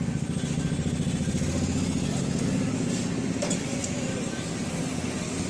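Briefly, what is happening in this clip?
Food-truck kitchen ambience.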